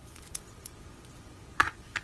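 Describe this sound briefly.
Small plastic toy earrings clicking and tapping as they are handled: light, irregular clicks in clusters.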